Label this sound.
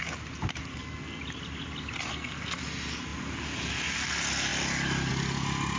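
vehicle engine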